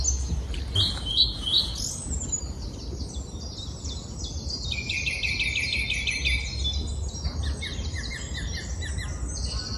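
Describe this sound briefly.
Several songbirds singing over one another: a busy mix of chirps, trills and quickly repeated notes.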